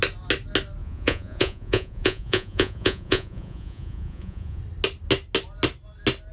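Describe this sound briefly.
Small hammer tapping on the metal end cover of a Toshiba ceiling fan's motor housing during reassembly.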